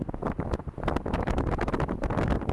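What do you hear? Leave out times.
Wind buffeting the microphone at the side window of a moving car, a loud, steady rush with constant flutter over the car's road noise.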